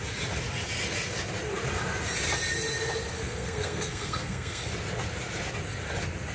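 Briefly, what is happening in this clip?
Loaded tank cars of a freight train rolling past: a steady low rumble of steel wheels on the rails.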